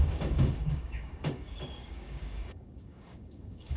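A few dull thumps and knocks in the first second, then a single sharper click about one and a half seconds in, with the background hiss cutting off abruptly near the end.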